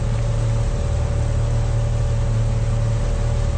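Outboard motor of a small aluminium boat running steadily at cruising speed, with the rush of the wake along the hull.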